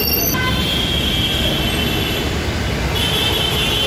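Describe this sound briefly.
Passenger coaches of an arriving express train rolling past on the rails, with a steady low rumble and high squealing tones from the wheels that come and go.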